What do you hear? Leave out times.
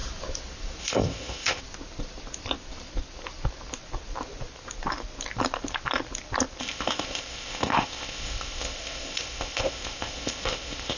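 Close-miked mouth sounds of eating Godiva dark chocolate cake: chewing, with many sharp wet clicks and smacks.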